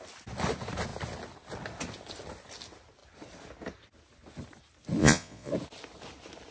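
Footsteps on forest ground and the rustle of a fabric cover being pulled off a loaded plastic sled, with one sharp knock about five seconds in as the gear in the sled is handled.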